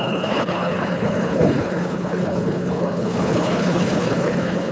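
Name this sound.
whistle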